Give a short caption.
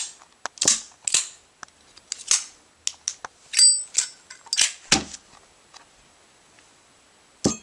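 Folding pocket knife's blade snapping open and shut.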